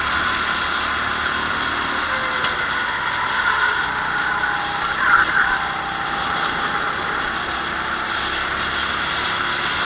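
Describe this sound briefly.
Racing kart engine heard from on board at race speed, its pitch rising and falling as it speeds up and slows for the corners.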